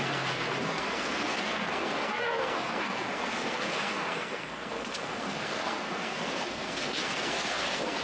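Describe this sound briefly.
Rushing, splashing water noise from elephants in a waterhole.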